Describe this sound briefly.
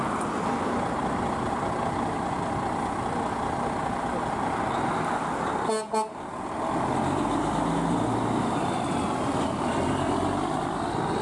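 Heavy trucks with open exhaust pipes driving past at low speed, their diesel engines rumbling and revving.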